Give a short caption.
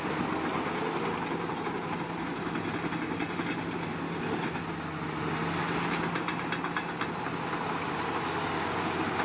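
Heavy diesel engine of earthmoving machinery running steadily, its pitch shifting slightly a couple of times.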